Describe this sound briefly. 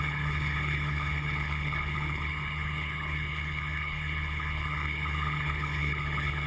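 Flex-wing microlight trike's engine and propeller droning steadily in cruising flight.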